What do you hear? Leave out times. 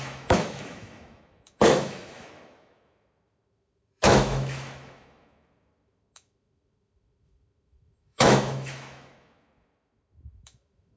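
AR-15 rifle with a Precision Armament Hypertap muzzle brake firing five single shots at an uneven pace.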